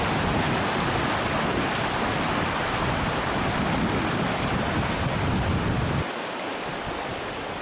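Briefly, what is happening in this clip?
Steady rushing noise of a shallow, stony river flowing, mixed with wind rumbling on the microphone.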